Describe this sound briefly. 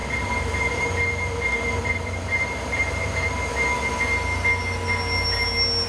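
VIA Rail F40PH-2 diesel locomotive, with its EMD 16-cylinder two-stroke engine, running close by as the train creeps up to a stop at the platform.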